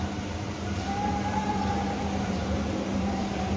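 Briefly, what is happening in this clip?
Steady low rumble and hum of room ambience, with a constant droning tone underneath.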